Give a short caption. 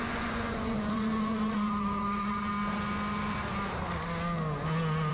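Racing kart's Yamaha KT100 two-stroke engine with can muffler running at high revs.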